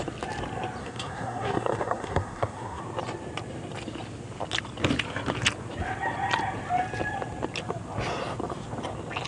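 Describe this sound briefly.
A rooster crowing a few times in the background, with long drawn-out calls. Over it, close sharp clicks and smacks of eating by hand: chewing and lip smacks.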